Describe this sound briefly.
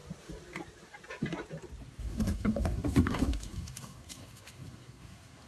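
Pygmy goat kids' small hooves pattering and scuffling on straw and wood-chip bedding as they scamper and play.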